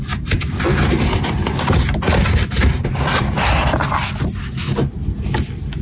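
Loose sheets of printed paper being lifted, turned over and slid across a tabletop: a series of short papery rustles and scrapes.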